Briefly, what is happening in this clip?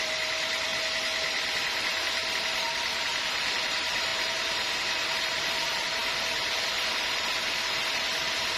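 Vertical band sawmill running, its blade sawing lengthwise through a teak plank: a steady hiss with a few held tones.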